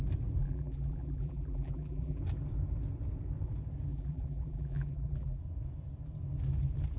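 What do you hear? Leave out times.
A car being driven, its engine and tyres making a steady low rumble, with a couple of faint clicks.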